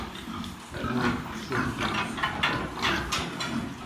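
Domestic pigs in a pen calling: a quick run of short grunts and squeals from about a second in.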